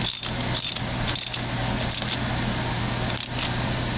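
Hand ratchet wrench clicking in short bursts, about two a second, as bolts are run back into the ignition coil's mounting bracket. It pauses, then clicks again a little after three seconds in.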